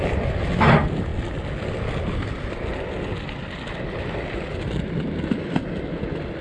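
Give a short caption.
Three-wheel inline skates rolling over a paved path: a steady rolling noise.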